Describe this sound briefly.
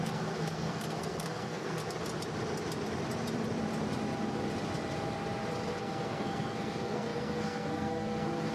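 John Deere S670i combine harvester running steadily: a constant engine hum under a wash of machine noise.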